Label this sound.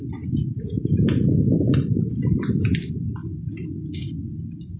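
rain drips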